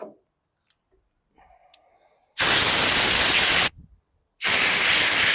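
Two loud bursts of pressurised spray hissing, each lasting about a second and a half, with a short pause between them.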